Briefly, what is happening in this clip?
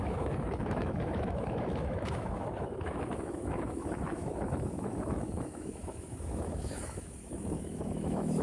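Wind buffeting the microphone of a moving motorcycle, mixed with its engine and road noise.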